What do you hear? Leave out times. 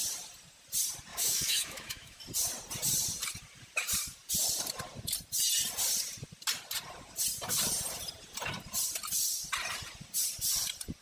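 Fully automatic rotary spot-welding machine for water-heater burner fire rows running: pneumatic cylinders and welding heads clunking and snapping in quick irregular succession, with short hisses of exhausting air, over a low steady machine hum.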